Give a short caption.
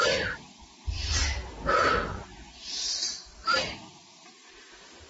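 A woman's faint breathing during a side-lying leg-lift exercise.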